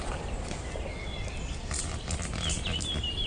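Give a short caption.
Small birds chirping and calling repeatedly in woodland, over a low steady background rumble.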